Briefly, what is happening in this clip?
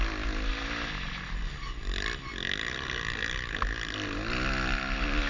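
Dirt bike engine revving up and dropping back again and again as the rider accelerates, shifts and rolls off, with heavy wind buffeting on the bike-mounted microphone.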